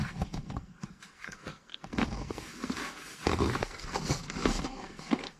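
Someone chewing and crunching a biscuit, with irregular crisp crunches.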